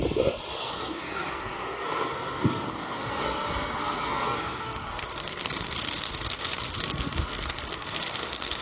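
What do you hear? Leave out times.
Phantom Fireworks Pixie Dust fountain firework spraying sparks with a steady hiss.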